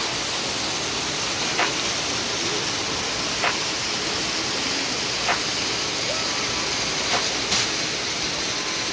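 Artificial indoor waterfall splashing into a pool, a steady rush of falling water, with a light click about every two seconds.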